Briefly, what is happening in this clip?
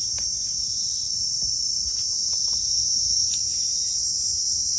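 Insects shrilling in a steady, high-pitched chorus that grows louder.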